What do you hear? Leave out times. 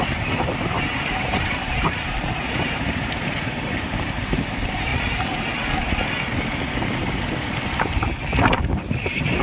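Steady road and engine noise from a moving vehicle.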